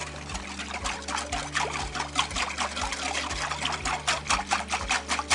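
Wire whisk beating a cornstarch, sugar and spice slurry in apple juice in a glass mixing bowl: rhythmic swishing strokes with the wires ticking against the glass, a few strokes a second, quickening near the end.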